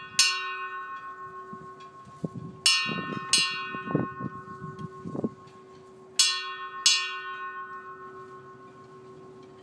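Brass bell struck by hand with a short metal striker, rung in pairs of strokes about half a second apart, a pair every three to three and a half seconds, each stroke ringing on between pairs.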